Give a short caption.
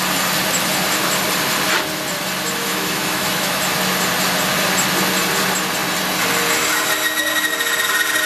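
Bandsaw running and cutting through a wooden block, a steady noisy whine whose tone shifts.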